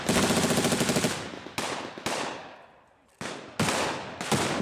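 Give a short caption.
Blank gunfire: long rapid bursts of machine-gun fire mixed with scattered single shots.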